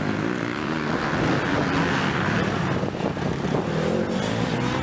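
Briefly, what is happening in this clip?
Several motocross dirt bike engines revving hard as the bikes ride the track. The pitch climbs and drops again and again through the gear changes as riders pass close by.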